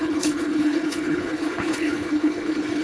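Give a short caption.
A steady hum at one pitch, with a few faint clicks as fingers wiggle a desoldered chip on a circuit board to test whether its pins are loose.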